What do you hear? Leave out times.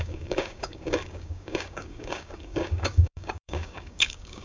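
Close-miked chewing and crunching of crispy breaded fried food, with irregular sharp crunches. The sound cuts out completely a few times for an instant.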